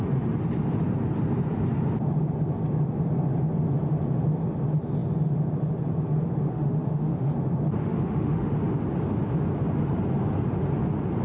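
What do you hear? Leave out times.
Steady cabin noise of an Airbus A350-900 airliner in flight: an even, loud rush of airflow and engine noise, strongest low down.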